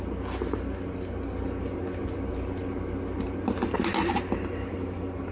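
Small clicks and scrapes of a screwdriver working a screw in a plastic terminal block connector as wires are clamped in, with a short cluster of clicks about three and a half seconds in. A steady low hum runs underneath.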